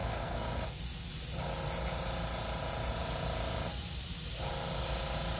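Airbrush hissing steadily as compressed air flows through it while he sprays paint close to the paper.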